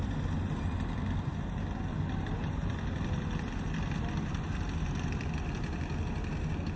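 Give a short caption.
Steady drone of a diesel farm-machinery engine running at constant speed, a low, even hum with no breaks or changes.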